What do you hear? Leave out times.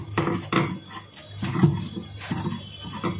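A stiff brush scrubbing the circuit board and plastic housing of a CCTV camera in short, irregular scratchy strokes.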